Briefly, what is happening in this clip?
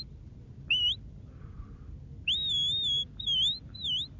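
Shepherd's whistle blown in a run of short notes that rise, dip and swoop.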